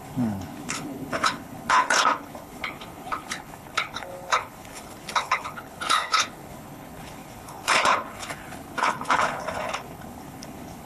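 Irregular sharp metallic taps and clinks as a 1 mm drill bit is tapped down through the stubborn remains of a rivet in a motorcycle frame.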